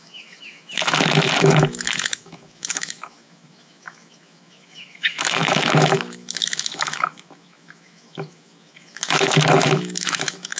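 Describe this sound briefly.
Eastern bluebird bathing in shallow water.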